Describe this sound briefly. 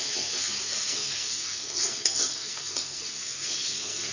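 Masala paste of onion, ginger, garlic and ground spices sizzling in oil in a kadai while a spatula stirs and scrapes it around the pan.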